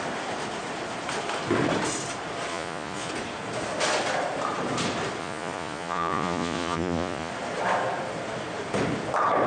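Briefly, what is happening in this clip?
Bowling alley din: bowling balls rumbling along the lanes and ball returns, with repeated clattering of pins and balls knocking together.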